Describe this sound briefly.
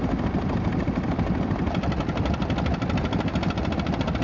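Old stationary engines running, with a steady stream of sharp exhaust beats from an open exhaust pipe.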